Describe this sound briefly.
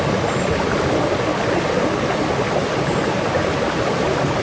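Steady rushing of running water.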